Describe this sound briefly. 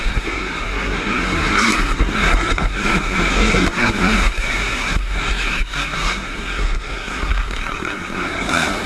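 Onboard sound of a Honda CRF 250 four-stroke motocross bike racing, its engine revs climbing and dropping again and again as the rider works the throttle and gears, with wind rush on the microphone.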